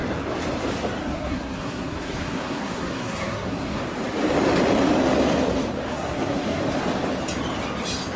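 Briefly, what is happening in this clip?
Freight cars of a long CN freight train rolling past at track speed: a steady rumble of steel wheels on rail that swells and fades as the cars go by, with clicks over rail joints and a few brief high-pitched wheel squeals.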